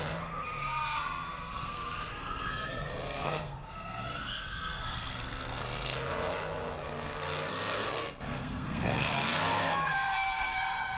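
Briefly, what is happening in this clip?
Dodge muscle car drifting in circles: the engine revs rising and falling again and again as the throttle is worked, over a wavering screech of sliding tyres.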